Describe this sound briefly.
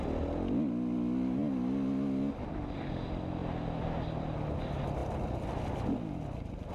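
Motorcycle engine revving hard, its pitch climbing and dropping again and again as the throttle is worked and the gears change.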